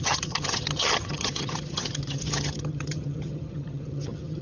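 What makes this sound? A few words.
card wrapper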